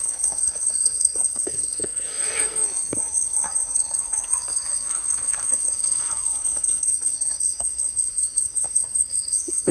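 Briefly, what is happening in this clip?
Insects trilling steadily in a high, rapidly pulsing note, with a few short noisy sounds over it.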